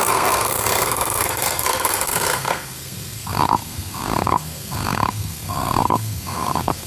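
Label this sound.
Foley props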